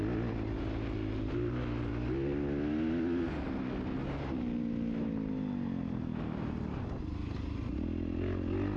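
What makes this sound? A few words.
dirt bike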